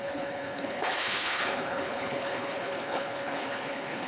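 A short blast of compressed air, hissing for about two-thirds of a second about half a second in, over a steady two-tone machine hum.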